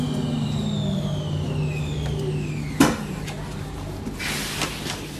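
Metro train's traction motors whining down in pitch as the train brakes to a stop over a steady low hum. A sharp clunk about three seconds in is the loudest sound, followed by a short hiss and a few clicks near the end.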